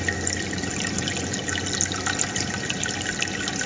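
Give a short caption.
Aquarium water trickling and bubbling steadily, full of tiny drips and pops.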